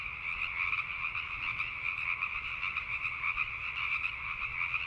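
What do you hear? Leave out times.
A dense chorus of many Pacific tree frogs (Pacific chorus frogs) calling at once, their overlapping croaks merging into one continuous, steady sound.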